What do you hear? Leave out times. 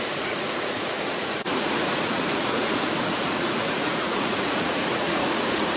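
Hot oil sizzling steadily in a pan as egg-battered fish pieces deep-fry.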